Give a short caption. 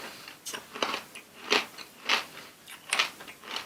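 Crunchy chewing of a hard pork scratching in the mouth.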